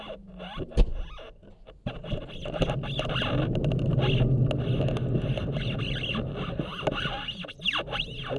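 Scooter rolling over concrete and tarmac: a sharp knock comes about a second in, then a steady rolling rumble from the wheels starts about two seconds in. A whine rises and falls near the end.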